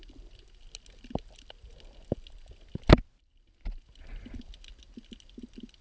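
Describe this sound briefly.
Underwater ambience over a shallow coral reef: a muffled low rumble of moving water, with a handful of sharp clicks and short gurgling bursts scattered through it.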